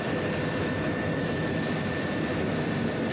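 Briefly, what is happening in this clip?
Freight diesel locomotives, a Rio Grande unit leading a Conrail unit, running as they pull slowly past: a steady engine drone with a thin steady whine above it.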